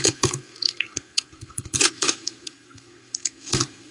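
Computer keyboard keys pressed in short, irregular clusters of clicks, as editor commands are typed.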